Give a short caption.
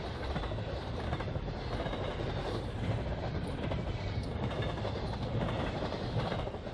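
BNSF diesel-electric freight locomotives passing with a long air-horn chord over the engines' drone.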